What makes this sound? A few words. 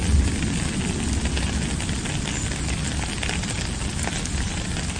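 background noise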